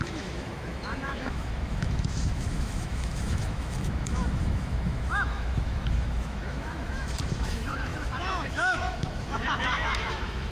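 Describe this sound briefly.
Footballs being kicked and caught in goalkeeper practice: scattered sharp thuds.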